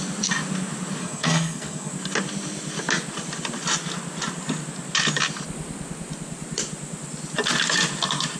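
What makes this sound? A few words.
bike parts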